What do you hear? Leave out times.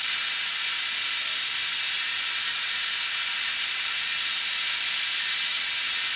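Bandsaw running with a shop vacuum pulling dust from it, while the blade cuts through half-inch cabinet board: an even, steady hiss that holds throughout.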